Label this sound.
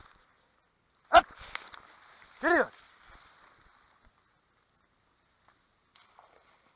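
reeds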